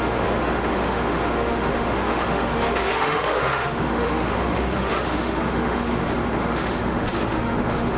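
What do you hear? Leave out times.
International 4900 digger truck's diesel engine running steadily while the hydraulic outriggers are worked from the rear control levers.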